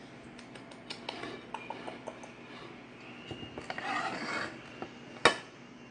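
A metal serving spoon clinking and scraping against a pot while food is scooped out and served onto a plate. It makes scattered light clicks, a scraping stretch just past the middle, and one sharp loud clank about five and a half seconds in.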